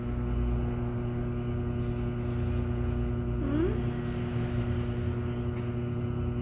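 Steady electrical hum made of a few fixed low tones, with a short rising voice-like sound about four seconds in.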